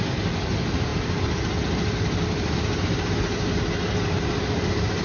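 Boat engine running steadily at idle: a low, even rumble with a constant hum above it.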